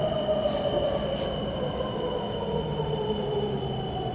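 Inside a BTS Skytrain EMU-A2 car, an electric whine falls steadily in pitch as the train slows into a station, with a steady high tone over it. A brief dropout cuts the sound near the end.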